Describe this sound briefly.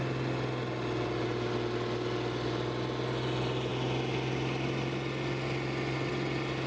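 Diesel tractor engines running hard under plowing load, first the Fiat 1380 DT.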